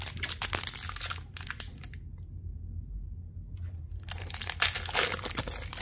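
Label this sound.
foil wrapper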